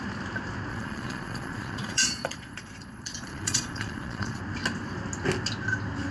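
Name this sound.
screwdriver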